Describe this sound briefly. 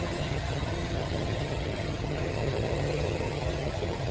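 Street traffic at a city intersection, led by a TTC transit bus's engine running as the bus turns past close by: a steady low rumble with no separate bangs or clanks.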